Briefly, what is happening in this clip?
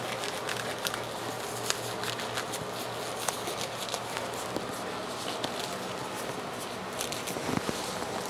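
Thin disposable exam gloves being pulled onto the hands, with many small crackles and rubbing sounds, over a steady background hum.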